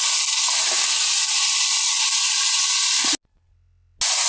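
Ground beef sizzling as it fries in olive oil in a pan, stirred with a wooden spatula. The sizzle cuts out for under a second about three and a half seconds in, then carries on.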